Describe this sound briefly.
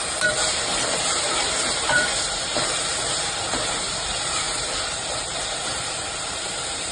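Chopped onions, green chillies and curry leaves sizzling in hot oil in a metal pot as they are stirred with a metal spoon, which clinks against the pot now and then.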